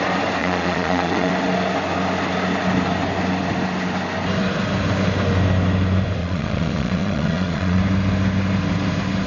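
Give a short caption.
Kubota DC-70 Plus rice combine harvester running while it cuts rice: a steady, loud diesel engine hum over the machine's broad mechanical noise.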